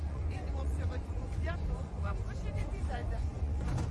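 Speech: a woman talking, over a steady low rumble of outdoor background noise.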